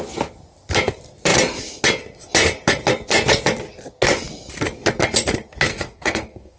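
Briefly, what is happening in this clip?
Irregular wooden knocks and clunks as the top boards of a Black & Decker Workmate folding bench are shifted apart and a handheld belt sander is knocked against them. Dozens of separate sharp knocks of varying loudness, with no motor running.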